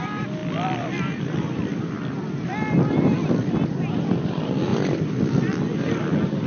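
A pack of off-road racing motorcycles running hard across open sand at a mass start, a dense engine noise that swells about two and a half seconds in. Spectators shout over it, with wind buffeting the microphone.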